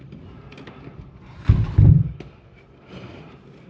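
Insulated electrical wire being pulled by hand through a metal junction box: light rustling and scraping of the wires, with one louder, brief bump of handling noise about two seconds in.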